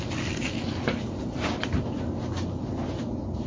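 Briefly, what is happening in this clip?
Spatula stirring and scraping in a pan of oil with melting shatter.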